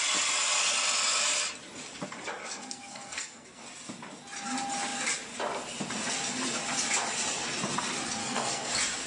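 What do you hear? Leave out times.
Automatic thermocouple tip assembling machinery running in a workshop.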